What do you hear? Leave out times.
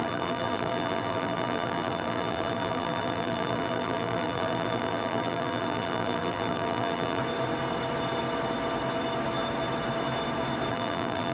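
1981 LeBlond 26-inch by 144-inch hollow-spindle lathe running under power with its spindle turning: a steady mechanical running noise with several constant whining tones.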